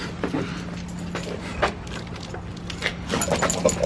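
A dog on a leash moving out through a storm door onto snow: scattered scuffs, clicks and jingles, over a steady low hum.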